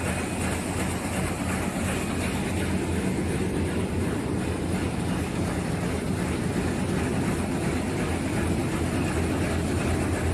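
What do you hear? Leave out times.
Automatic thread book sewing machine running, a fast, steady mechanical clatter.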